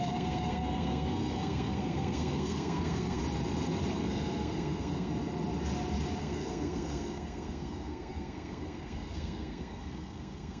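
IR Ishikawa Railway 521-series electric train pulling away along the platform: low rumble of wheels on rail with a whine that rises in pitch, the sound slowly fading as the train moves off.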